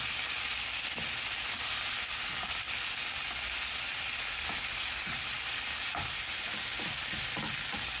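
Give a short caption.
Chicken breast pieces sizzling in hot oil with onion and garlic in a coated frying pan. A steady hiss runs throughout, while a wooden spatula stirs and taps against the pan now and then.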